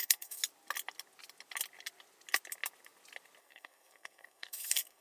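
Compound bow parts being handled and laid out on a cloth-covered table: scattered light clicks and rattles of the metal and plastic parts, with a short denser burst of rattling near the end.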